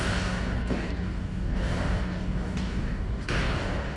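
A person breathing hard in repeated puffs while doing lunges, with a few sharp thumps of feet on the floor, over a steady low hum.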